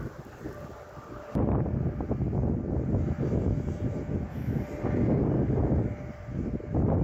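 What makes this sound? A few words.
wind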